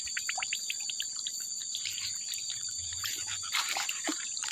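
Steady high-pitched chorus of night insects such as crickets, with a quick run of faint ticks in the first second or so and a couple of short wet splashes near the end.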